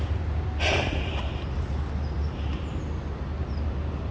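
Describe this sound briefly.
Steady low rumble of distant city traffic.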